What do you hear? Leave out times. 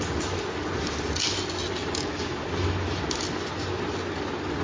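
Scattered rustles, crinkles and light clinks of a beaded metal jewelry piece and its wrapping being handled, over a steady low hum.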